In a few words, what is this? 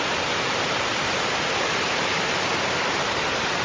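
waterfall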